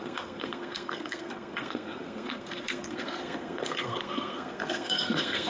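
Eating utensils clinking against dishes in scattered short clicks, with crunchy chewing of sea cucumber, over a faint steady hum.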